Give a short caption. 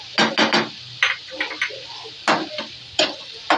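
Metal slotted spatula stirring chicken livers and spices in a frying pan.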